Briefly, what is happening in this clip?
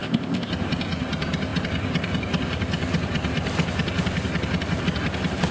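Cloth rubbing a thick paste of chrome polish hard against a chrome pipe: a steady, gritty scrubbing that goes on without a break.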